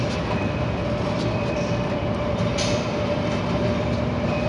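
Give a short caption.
Steady background hum of a supermarket.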